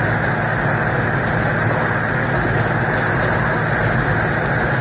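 Steady low rumble and hiss of a stovetop burner flame burning a hydrogen-based fuel under a saucepan of water that is heating.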